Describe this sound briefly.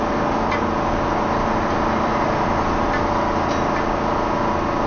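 Steady engine and tyre noise inside a moving RV's cab while cruising at about 36 mph on a wet highway, with a constant hum and a few light scattered ticks.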